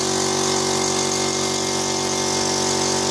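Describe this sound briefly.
Stainless-steel pancake-making machine running: its motor and drive wheel make a steady mechanical hum, with a hiss above it.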